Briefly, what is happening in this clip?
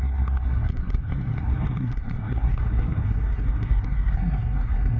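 Motorcycle engine running steadily at low revs, close to the microphone, with small shifts in pitch as the throttle changes.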